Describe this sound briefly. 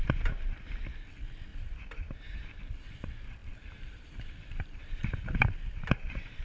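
Mountain bike ridden fast over a dirt forest trail.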